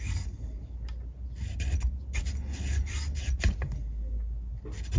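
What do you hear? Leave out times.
Nut slot files rasping back and forth in the string slots of a new guitar nut, in short bursts of quick strokes with pauses between. The slots are being widened with progressively wider files.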